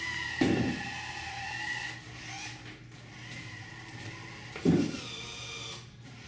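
Small electric drive motors of a competition robot whining as it drives, backs up and manoeuvres on omni wheels, the whine shifting in pitch. Two short thumps come about half a second in and again about four and a half seconds in.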